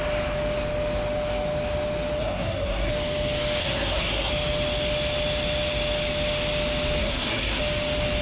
one minute for this corner: Ulica heroja Saranoviča and Kraljeviča Marka ulica
Maribor, Slovenia, 20 August